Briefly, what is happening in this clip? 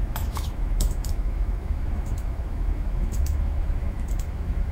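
Scattered faint clicks of a computer mouse and keyboard at irregular intervals over a low steady hum.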